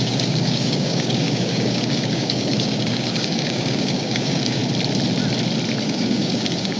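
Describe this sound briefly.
Steady outdoor background hiss with faint scattered crackling, unchanging throughout; no distinct event stands out.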